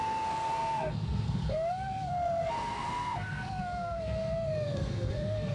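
Car driving through a road tunnel: a steady low road-and-engine rumble, with a high wailing tone over it in long held notes that slide up and down and jump higher for a moment about three seconds in.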